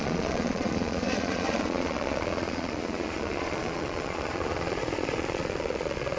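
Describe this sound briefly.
Firefighting helicopter hovering low over the river while it fills its water bucket, its rotor chopping in a fast, steady beat over the engine's running. The sound is loud and steady throughout.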